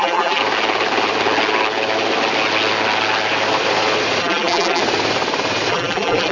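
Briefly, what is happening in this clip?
Marine One, a Sikorsky VH-3 Sea King helicopter, hovering and lifting off close by: loud, dense rotor and turbine noise.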